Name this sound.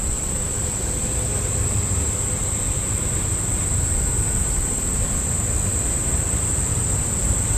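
insects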